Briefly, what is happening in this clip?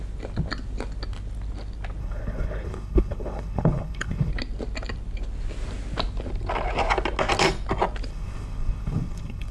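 Chewing and biting into a quesadilla.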